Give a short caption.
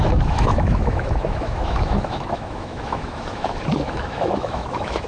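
Water lapping against a small boat's hull.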